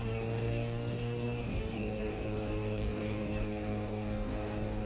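Honda CBR1000RR sportbike's inline-four engine running at steady revs, heard onboard with wind rush. The engine note drops once, about two seconds in, then holds steady.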